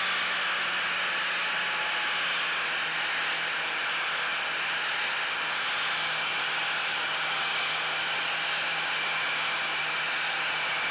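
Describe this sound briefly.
Corded angle grinder with an abrasive disc grinding the cutting edge of a steel lawn mower blade to sharpen it, running steadily at full speed.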